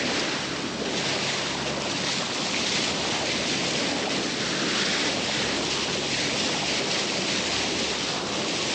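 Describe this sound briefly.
Boat engine running steadily under way, a low drone under the rush of water along the hull, with wind buffeting the microphone.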